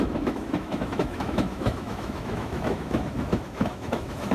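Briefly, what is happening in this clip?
Heritage railway carriages running along the line, heard from an open carriage window: a steady rumble of the running gear with the wheels clicking irregularly over the rail joints.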